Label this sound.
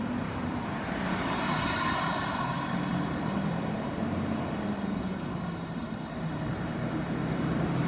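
excavator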